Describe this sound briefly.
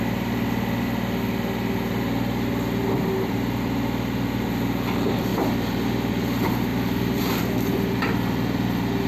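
Komatsu mini excavator's diesel engine running steadily under hydraulic load as the machine levers itself with its boom and climbs on its tracks onto a dump truck's tilted bed, the hum shifting in pitch now and then as the controls are worked.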